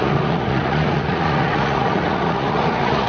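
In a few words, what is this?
vehicle engine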